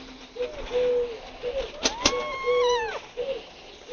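A cat gives one long meow about two seconds in, rising, holding and falling away. Behind it a pigeon coos repeatedly.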